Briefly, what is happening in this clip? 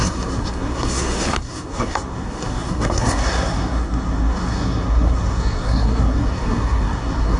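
Small clicks and ticks of fishing tackle handled close by as a new hook link is fixed to a float rod's line.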